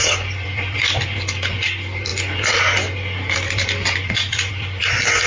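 Close-miked eating of soft roasted bone marrow and fatty meat: many small wet clicks of biting and chewing, with a longer sucking, slurping hiss about two and a half seconds in and again near the end. A steady low hum runs underneath.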